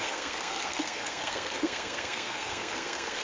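Steady, fairly faint rush of a flowing river.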